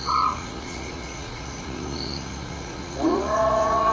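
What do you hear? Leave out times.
Spotted hyena whoop.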